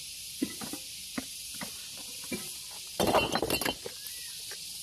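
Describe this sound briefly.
Irregular sharp clinks and knocks of stone on stone as rock is broken and handled by hand.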